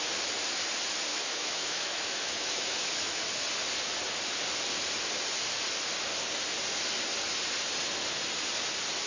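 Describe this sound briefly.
Abrasive media blaster's nozzle spraying blast media on compressed air against a 1965 Chevy C-10's sheet metal, stripping the paint down to bare metal: a steady, loud hiss.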